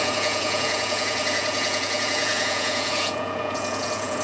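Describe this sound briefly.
Metal lathe running, with a right-hand knife tool taking a light cut on a brass fitting: a steady machine hum under a rasping cutting noise as brass chips fly off.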